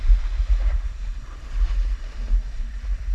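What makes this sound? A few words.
wind noise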